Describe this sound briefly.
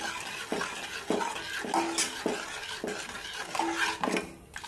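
Steel ladle stirring simmering coconut milk in a metal saucepan, with irregular clinks and scrapes against the pan's sides and bottom, stirred so the milk doesn't catch on the bottom.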